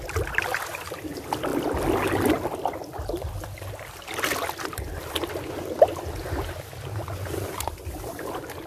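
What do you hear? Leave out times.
Wading and groping through shallow muddy water: irregular sloshing and splashing.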